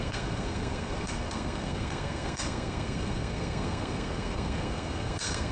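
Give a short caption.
Needle-nose pliers snipping off small protrusions on the back of a speedometer dial.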